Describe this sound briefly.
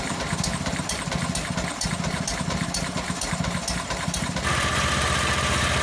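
Small petrol engines of miniature ridable locomotives idling and running, in a series of short spliced clips that change suddenly.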